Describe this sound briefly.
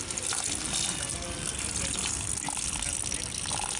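Water poured in a thin, steady stream from a plastic cup, trickling into a metal street drain grate.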